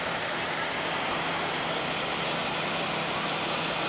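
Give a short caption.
Big truck engine idling steadily, a constant low hum under an even wash of city street noise.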